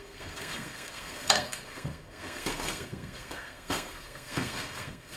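Metal spoon clinking against ceramic plates and bowls during a meal, with a sharp clink about a second in and another about three and a half seconds in, amid softer scraping and handling of dishes.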